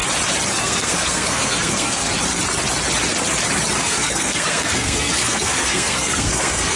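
Steady, even noise of heavy rain and floodwater as cars drive through a flooded street. It starts abruptly just after the beginning.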